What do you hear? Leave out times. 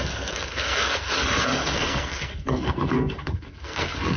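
Rustling and crinkling of a wig's cardboard box and plastic packaging being opened and handled, with irregular small clicks and taps.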